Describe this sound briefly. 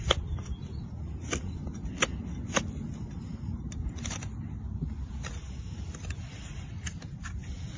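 Steel blade of a Daniele Mauro First Blood survival knife shaving curls off a wooden stick.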